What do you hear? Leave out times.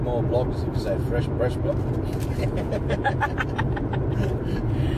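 Steady road and engine noise inside the cabin of a car moving at highway speed, with a few brief knocks and bits of low talk between the occupants.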